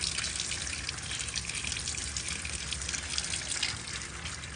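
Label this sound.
washing machine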